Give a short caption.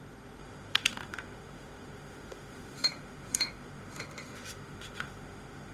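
Light taps and clicks of a handmade paper die being rolled and handled on a wooden table.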